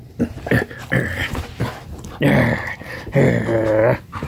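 Pit bull vocalising in low, drawn-out grumbles, with two longer calls in the second half, the last one wavering. It is in a playful mood and wants another treat.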